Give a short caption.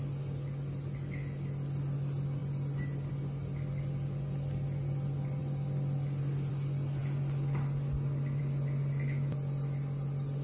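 Steady low hum of running benchtop lab equipment.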